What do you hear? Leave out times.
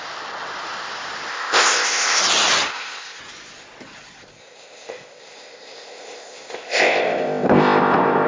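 A Polish firecracker's green fuse hisses after lighting.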